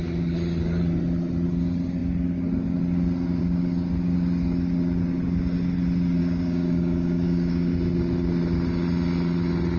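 Landini 9880 tractor's diesel engine running hard at a steady high pitch under full load, dragging a weight-transfer sled in a pulling run.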